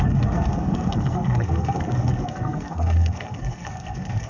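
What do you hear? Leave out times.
Low, chopped rumbling with scattered clicks, picked up through an underwater camera housing.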